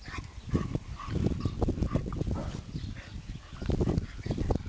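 Dogs at rough play, with short scattered grunts and yips over a loud, uneven low rumble.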